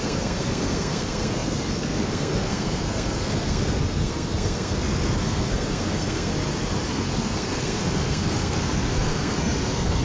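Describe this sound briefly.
Steady rushing of a river over rapids and small cascades among rocks.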